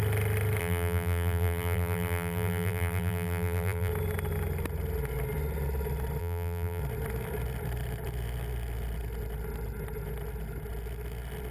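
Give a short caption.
Yamaha VMAX 1700's V4 engine running steadily while riding, heard from the bike itself.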